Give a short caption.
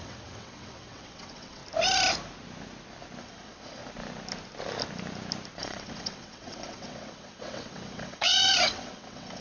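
A kitten meowing to beg for food: five short, high-pitched meows spread out over the stretch, each rising and falling in pitch. The first and fourth are the loudest.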